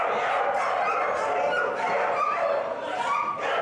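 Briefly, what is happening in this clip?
Several dogs barking and yipping over one another in a continuous, unbroken din, heard in a large indoor hall.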